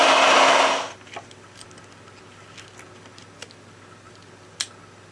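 Heat gun blowing hot air onto the phone's glass to soften adhesive: a steady loud rush with a low hum, cutting off about half a second in. Then near quiet with a few faint clicks as the opened phone's frame and parts are handled.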